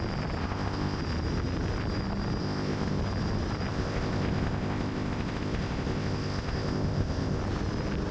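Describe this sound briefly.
Light aircraft's propeller engine droning steadily in flight over constant wind noise.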